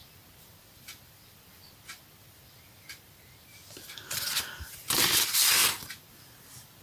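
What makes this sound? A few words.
paper handling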